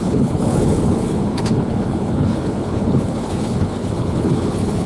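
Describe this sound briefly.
Hurricane wind gusting and rain, heard from inside a stopped vehicle as a steady low rush that rises and falls.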